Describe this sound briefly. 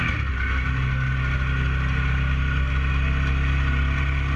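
Ducati 900 SS's air-cooled V-twin engine running under the rider, heard from a camera mounted on the bike.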